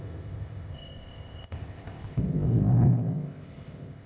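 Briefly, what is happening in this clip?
A car engine running with a steady, slightly falling note.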